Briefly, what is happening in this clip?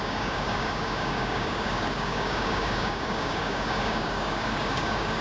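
Jet airliner engines running at taxi power as the aircraft rolls by: a loud, steady engine noise with a held hum.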